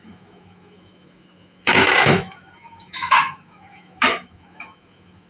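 A glass pot lid set down with a clatter about two seconds in, followed by a few short clinks of a steel ladle against the pan and the hot rasam.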